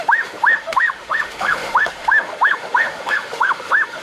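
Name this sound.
animal call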